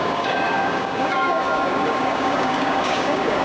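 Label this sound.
clock chime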